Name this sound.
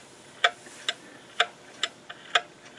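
clock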